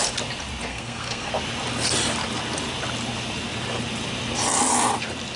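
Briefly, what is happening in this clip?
A person slurping noodles in four short, wet bursts.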